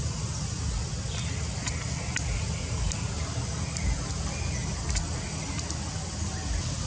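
Forest ambience: a steady high insect drone over a low rumble, with a few faint chirps and one sharp click about two seconds in.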